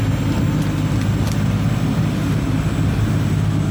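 Motorboat under way: steady low engine drone with rushing water along the hull.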